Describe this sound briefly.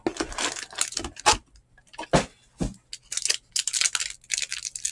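Cardboard box and a foil trading-card pack being torn open by hand: irregular bursts of tearing and crinkling, with a few sharp clicks.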